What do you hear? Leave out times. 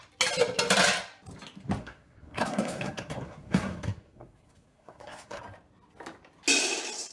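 Plastic dishes and cutlery clattering in a dishwasher rack, in several loud bursts.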